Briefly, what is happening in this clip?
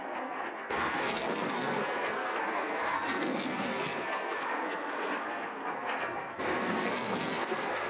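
Armoured vehicles firing on a military training range.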